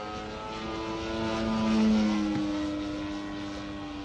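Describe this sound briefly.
Radio-controlled aerobatic model airplane's engine and propeller in flight.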